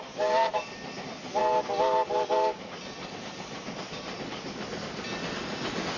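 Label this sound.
steam locomotive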